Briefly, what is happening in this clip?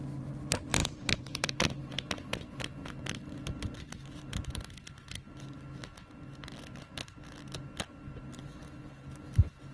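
Paper pages of a small photo flip book being thumbed and flicked by hand.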